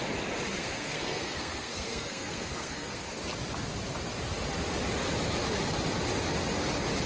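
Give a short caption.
Sea surf breaking and washing over rocks and sand on a slightly choppy sea.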